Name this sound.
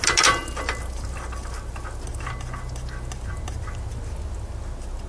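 hand tool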